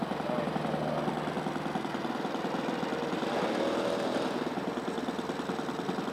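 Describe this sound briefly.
Steady buzzing of a four-rotor tiltrotor model aircraft's motors and propellers in flight, with a fine, rapid flutter.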